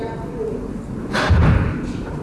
Quartier du Biéreau, Ottignies-Louvain-la-Neuve, Belgique - Playing football
Sunday afternoon, annoyed children play football in a huge hall with loud reverb.